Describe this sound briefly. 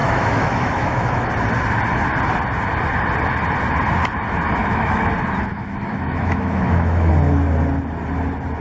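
A motor vehicle engine running with a steady rumbling noise.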